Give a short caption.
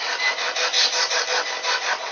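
Spirit box sweeping through radio frequencies.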